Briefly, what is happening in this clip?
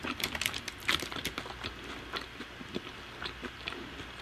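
Close-miked biting and chewing of sauced Korean fried chicken wings: irregular crunches and wet mouth clicks.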